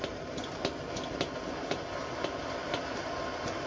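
1942 US military pocket gasoline stove burning with a steady rush from its pressurized burner just after lighting, with a scattered series of light clicks.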